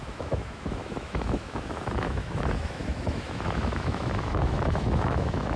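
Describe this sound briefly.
Strong wind buffeting the microphone in an irregular, gusty low rumble, over the wash of small waves breaking on the sand.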